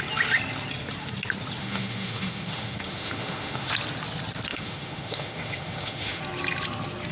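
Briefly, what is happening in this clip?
Dogs eating from plastic bowls: chewing, with scattered sharp clicks and knocks as they nose and tip the bowls.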